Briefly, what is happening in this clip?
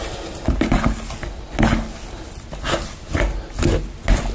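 A metal fork mixing mashed potato in a glass bowl.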